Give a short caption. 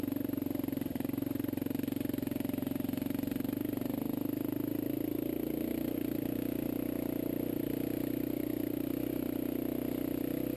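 Dual-sport motorcycle engine running steadily under load while riding up a dirt trail, with a low, even drone.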